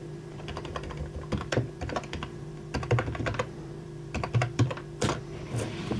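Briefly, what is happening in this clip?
Typing on a computer keyboard: bursts of quick keystrokes, with one harder key press.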